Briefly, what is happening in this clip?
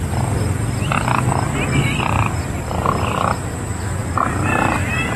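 Demoiselle cranes calling: an irregular string of short, fairly quiet calls, some single and some in brief runs, coming throughout.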